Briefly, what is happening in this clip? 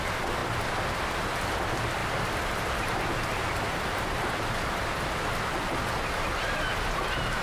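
Steady rain falling, an even hiss.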